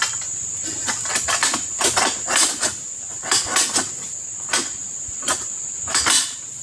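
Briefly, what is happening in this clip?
Mechanical egrek sentak harvesting pole, the sickle jerked against the oil palm's frond stalks, giving a string of sharp, irregular clacks and knocks, some in quick clusters. A steady high-pitched whine runs underneath.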